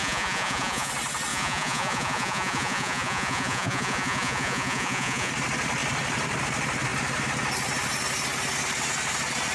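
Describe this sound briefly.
Homemade band sawmill running steadily, its blade sawing through a teak log with a constant machine drone and cutting noise.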